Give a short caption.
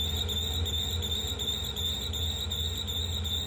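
Portable line-boring machine running, its boring bar cutting steel in a worn pin bore.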